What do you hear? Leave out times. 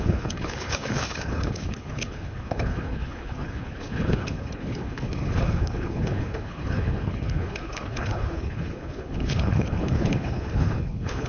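Mountain bike on a dirt trail, recorded from the rider: tyres crunching over dirt and rocks, with a steady rush of wind on the microphone and scattered clicks and rattles from the bike.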